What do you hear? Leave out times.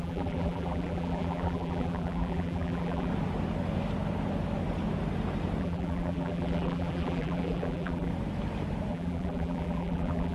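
Low, steady rumble of a ship's engines heard across open water, with wind buffeting the microphone.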